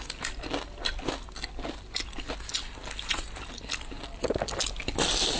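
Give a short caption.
Close-miked biting and chewing of a pan-fried Chinese vegetable pocket (cai hezi) with a crisp crust: a steady run of small crunches and mouth clicks.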